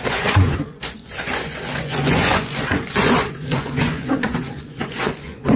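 Clear plastic zip bag crinkling and paper booklets rustling as the booklets are pulled out and handled, in irregular bursts, loudest about two and a half seconds in.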